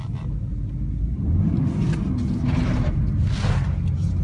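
BMW M3's engine heard from inside the cabin, running under throttle as the car slides on a wet skid pan, its pitch rising about two seconds in. Two short hissing rushes come about three seconds in.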